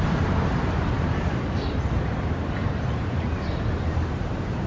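Outdoor background: a steady low rumble with a few faint, short bird chirps.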